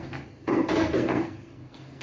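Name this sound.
door frame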